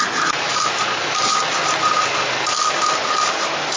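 Stone pestle (ulekan) crushing fried peanuts against a flat stone grinding slab (cobek), a gritty crunch and scrape with each stroke, about four strokes. The peanuts are being ground together with chilli and garlic into lotek peanut sauce.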